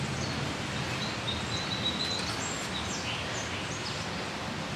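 Steady outdoor background noise with a few faint, short bird chirps.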